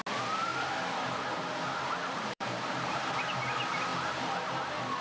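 Steady rush of water falling down a floodlit artificial tiered waterfall, with a siren wailing slowly up and down above it. The sound cuts out for an instant twice.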